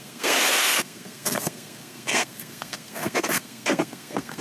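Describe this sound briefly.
Stylus drawing on an iPad's glass screen.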